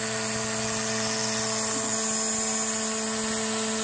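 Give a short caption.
Kress router spindle on a Stepcraft-2/840 desktop CNC running steadily, its Amana 1/8-inch end mill cutting a profile in acrylic sheet.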